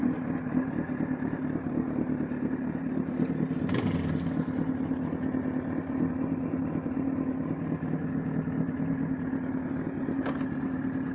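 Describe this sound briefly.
Motorcycle engine started with the electric starter.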